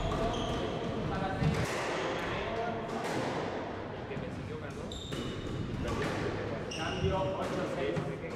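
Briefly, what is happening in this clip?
Squash ball smacking off the court walls and wooden floor in a rally, with short sneaker squeaks on the court floor.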